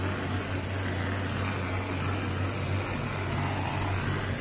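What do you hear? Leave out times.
Mortar spraying machine running steadily: a constant low hum with an even rush of mortar being sprayed from the gun onto a wall.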